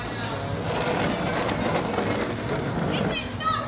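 Indistinct background voices over a steady rushing noise, with a few short high chirps near the end.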